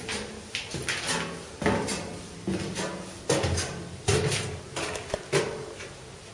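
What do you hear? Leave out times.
Footsteps climbing stairs inside a tower stairwell.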